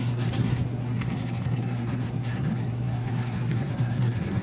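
A folded piece of paper loaded with graphite rubbing over drawing paper in short back-and-forth strokes, toning in shadows. A steady low hum runs underneath.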